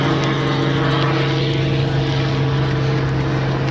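A distant engine drone holding one steady pitch.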